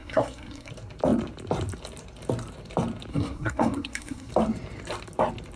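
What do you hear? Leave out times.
Cooking cream being stirred into tomato sauce in a pan.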